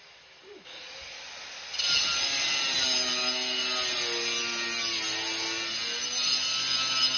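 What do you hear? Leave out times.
Small angle grinder with a cutting disc cutting into a compressor's metal casing: two long cuts.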